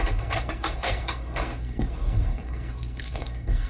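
A shrink-wrapped cardboard box of trading cards handled on a table: a soft thump at the start as it is set down, then a few sharp clicks and crinkles of fingers working at its plastic wrap.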